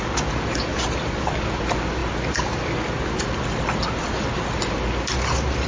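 A person chewing a spoonful of blended ice (crushed store-bought bag ice): soft crunching with scattered crisp clicks, the sharpest about two seconds in and two near the end.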